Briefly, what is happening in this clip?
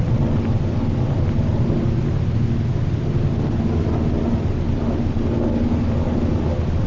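Grumman F8F Bearcat's radial piston engine running with a steady, even drone as the fighter comes in to land, heard on an old optical film soundtrack.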